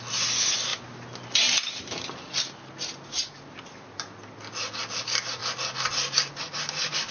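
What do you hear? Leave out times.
Steel burnisher rubbed in repeated strokes along the edge of a scraper cut from an old Japanese saw blade, turning a hook on the edge.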